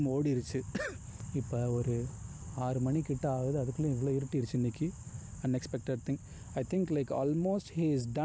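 Crickets chirring steadily and high-pitched under a man's talking voice.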